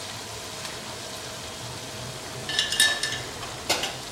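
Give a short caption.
Onions and ground spices sizzling in hot oil in a large metal pot.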